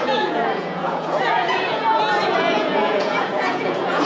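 A gathering of people chattering, with many voices talking over one another.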